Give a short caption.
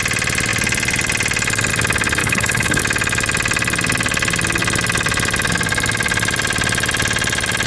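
Small oscillating model steam engine in a walking-cane handle running fast on compressed air, its rapid exhaust beats merging into a steady buzzing chatter.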